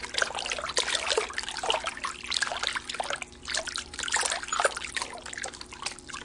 Sound of water moving in a bucket